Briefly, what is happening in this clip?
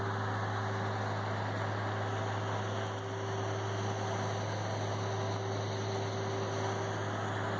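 A large engine of heavy site machinery running steadily at constant speed: a low, even hum with a steady tone above it.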